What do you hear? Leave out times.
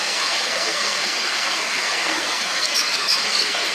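Indigo flycatcher calling: runs of short, high chirps.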